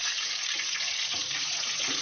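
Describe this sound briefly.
Gram-flour-coated fish slices deep-frying in hot oil in a wok, a steady bubbling sizzle.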